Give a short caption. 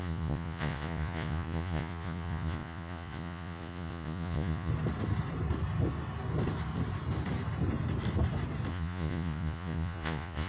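Motorcycle riding along a road at night.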